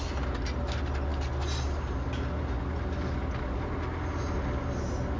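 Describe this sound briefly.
Dragline excavator's engine running steadily under load, heard from inside its rattling cab as the machine swings and works its bucket.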